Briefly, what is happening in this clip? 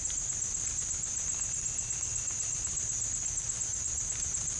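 Chorus of insects, crickets or katydids, a steady high-pitched shrilling with a fine rapid pulse, over a low steady rumble.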